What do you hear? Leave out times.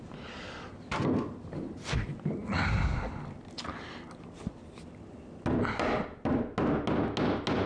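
A few knocks and handling sounds.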